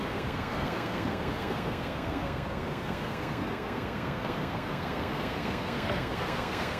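Whitewater rapid rushing steadily and loudly around an inflatable kayak as it runs through the rapid.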